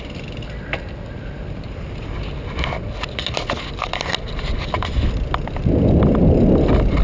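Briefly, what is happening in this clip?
Bicycle riding over pavement, heard from a camera mounted on the bike: a low rumble of tyres and wind buffeting the microphone, swelling and easing.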